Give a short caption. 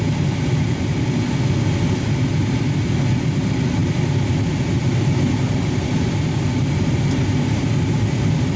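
Steady engine and road noise of a car driving, heard from inside the cabin.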